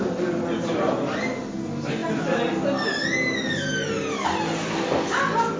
Vlašský dvůr, Dlouhá 32, 38101 Český Krumlov